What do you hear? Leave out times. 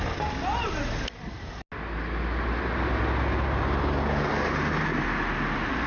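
Street traffic noise.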